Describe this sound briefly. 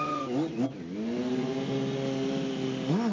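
Stunt motorcycle engine revved up and down over and over while the rider pulls wheelies and slides the bike.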